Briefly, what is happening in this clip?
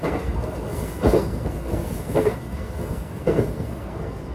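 JR West 227 series electric train running.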